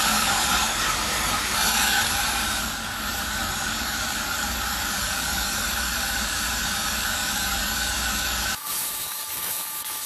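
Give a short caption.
A commercial steamer runs while its wand hisses steam into a recliner chair for a bed-bug heat treatment.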